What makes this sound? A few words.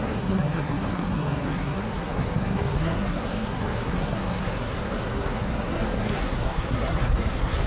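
motorboat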